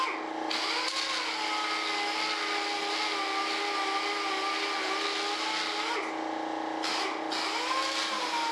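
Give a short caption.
Electric orbital sander running on a cured resin composite mold, with a steady motor whine.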